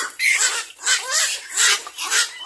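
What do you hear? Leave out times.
Black-crowned night heron nestlings calling at the nest.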